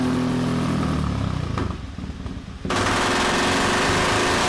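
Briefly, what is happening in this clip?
Husqvarna Vitpilen 701's single-cylinder engine, breathing through a Delkevic Mini 8-inch carbon fibre round exhaust, running hard on a dyno.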